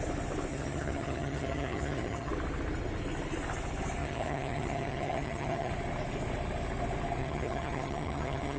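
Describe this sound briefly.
Engine-driven feed mill running steadily, grinding dried corn kernels into chicken feed.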